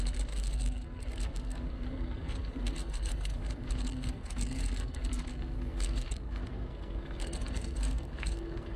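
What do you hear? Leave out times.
Bicycle ridden along a canal towpath: a steady rumble of tyres and wind on the microphone, with frequent small rattles and clicks.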